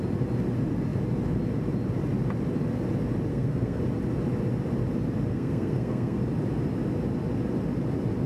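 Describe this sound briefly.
Steady engine roar inside the cabin of a McDonnell Douglas MD-80 in its climb after takeoff, from its rear-mounted Pratt & Whitney JT8D turbofans, mostly low and even in level.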